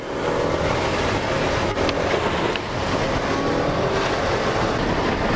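Steady loud rushing of wind and rain around a car, with its engine running underneath; a couple of sharp clicks about one and a half and two and a half seconds in.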